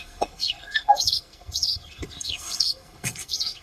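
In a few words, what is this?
bird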